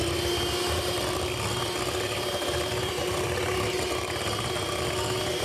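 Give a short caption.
Electric hand mixer running, its beaters whipping cream in a glass bowl.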